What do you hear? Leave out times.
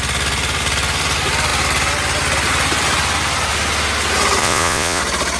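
Diesel tractor engine running as it tows a trolley past close by, a loud, fast, even low thudding.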